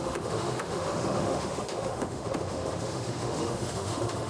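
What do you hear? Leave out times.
A steady engine drone runs throughout.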